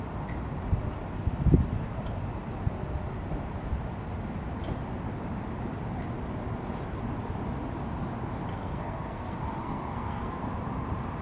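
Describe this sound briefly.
Steady high trilling of night insects, one unbroken pitch, over a low even background rumble.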